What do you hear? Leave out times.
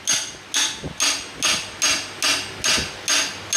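Hammer tapping a part into place on an engine during a rebuild.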